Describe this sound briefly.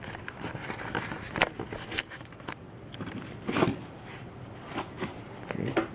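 Plastic bag wrapping a boxed laser printer crinkling and rustling as hands handle it, with light knocks of the foam packing and cardboard carton.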